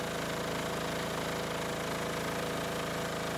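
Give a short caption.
Small single-cylinder air-cooled diesel engine on a log splitter running with a steady clatter, freshly cold-started.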